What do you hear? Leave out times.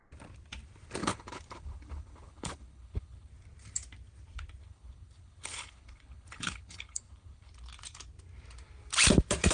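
Two Beyblade Burst tops, Arc Bahamut and Maximum Garuda, spinning in a clear plastic stadium.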